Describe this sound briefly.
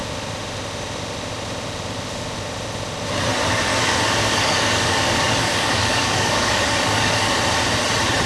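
Laser cutter running while cutting acrylic.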